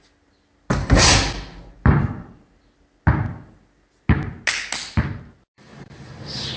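A basketball strikes the hoop about a second in, then bounces on the gym floor several times, the bounces coming closer together as it settles.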